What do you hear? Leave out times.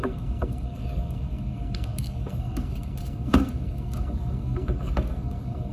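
Light scattered clicks and taps of wires, a screwdriver and plastic push-button and contactor housings being handled during wiring.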